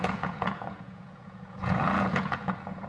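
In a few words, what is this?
car exhaust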